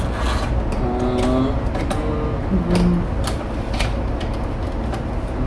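Plastic parts of a cordless stick vacuum clicking and knocking as the wand is fitted into the hand unit and the floor head: scattered sharp clicks, a few loud, most light.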